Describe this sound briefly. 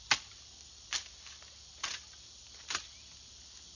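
A hand-held cane cutter blade chopping through tall grass stems in short, sharp strokes.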